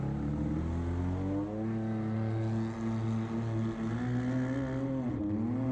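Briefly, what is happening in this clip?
Side-by-side UTV engine under hard acceleration.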